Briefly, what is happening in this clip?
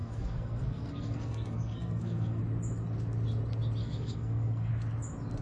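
Small finches chirping in short, high notes scattered throughout: American goldfinches at a thistle feeder. Under them runs a steady low mechanical hum.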